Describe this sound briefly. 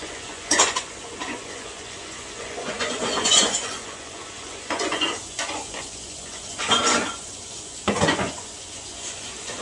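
White ceramic bowls and plates clinking and clattering irregularly against each other as they are washed and stacked in a plastic tub of water. Under them is a steady hiss of tap water running into the tub.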